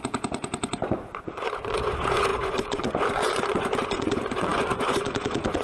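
Paintball markers firing rapid strings of shots, about a dozen a second. The firing pauses about a second in, resumes, and is densest in the second half.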